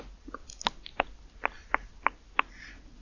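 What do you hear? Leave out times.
Close-miked ASMR mouth clicks.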